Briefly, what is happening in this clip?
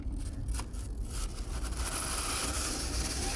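Dryer-vent cleaning brush on a long flexible rod working through a flexible aluminium foil dryer duct.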